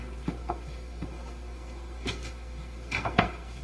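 A few light knocks and clicks of kitchen items being handled on a wooden cutting board by the stove, with the most distinct cluster near the end. A steady low hum runs underneath.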